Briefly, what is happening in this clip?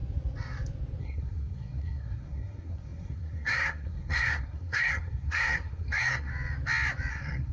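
A crow cawing.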